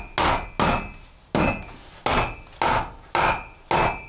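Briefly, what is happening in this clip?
Hammering on wood. First come scattered knocks as wood is handled.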